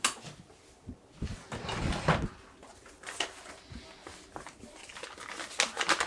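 Hands handling paper, with small knocks and clicks: a longer rustle about two seconds in and a quick run of clicks near the end.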